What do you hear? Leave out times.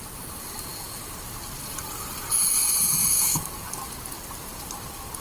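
Underwater ambience recorded by a scuba diver: a steady faint hiss with light crackling.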